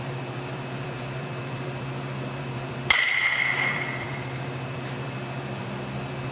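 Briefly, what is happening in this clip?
Baseball bat hitting pitched balls in batting practice.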